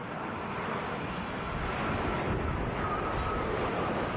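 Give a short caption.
Boeing 787-8 Dreamliner's GEnx turbofan engines on a low landing approach.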